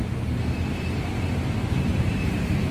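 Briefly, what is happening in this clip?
Steady low rumble of outdoor background noise.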